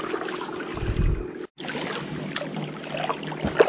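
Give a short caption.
Kayak paddling on calm water: paddle blades splashing and dripping, with scattered light knocks, over a steady low hum.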